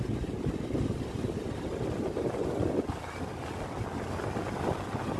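Wind buffeting the phone's microphone from a moving car, over the car's engine and tyre noise.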